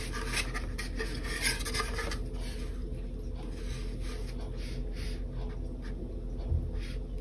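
A small paintbrush brushing acrylic paint onto a wood panel: soft, irregular scratchy strokes over a faint steady low hum.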